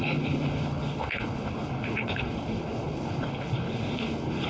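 A knife slicing between the rib bones of a smoked rack of lamb on a bamboo cutting board: quiet cutting with one sharp click about a second in and a few faint ticks, over a low steady hum.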